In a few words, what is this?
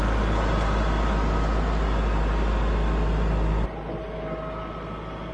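tractor engine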